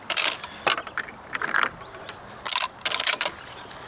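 Elevation turret of a Tract Toric Ultra HD riflescope being turned by hand, a run of sharp detent clicks in several quick bursts as it is dialed back down to 3 mils.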